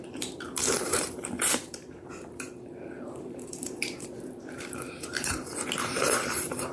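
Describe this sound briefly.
Boiled crawfish being peeled and eaten close to the microphone: shells cracking and tearing, and chewing, in short scattered bursts.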